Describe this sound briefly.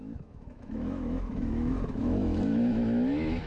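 Husqvarna TE300 two-stroke enduro dirt bike engine revving up and down as the rider works the throttle, falling away briefly several times when the throttle is closed. Scattered sharp knocks sound over the engine.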